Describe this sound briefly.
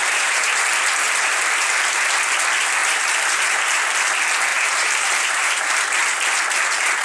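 Audience applauding steadily, a dense continuous clapping.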